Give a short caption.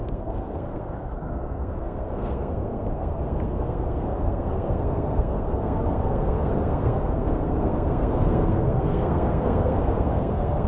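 Wind buffeting the camera microphone on a moving electric bike.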